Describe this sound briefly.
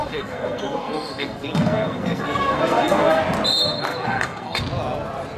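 A basketball bouncing on a hardwood gym floor during play, with spectators shouting and talking throughout.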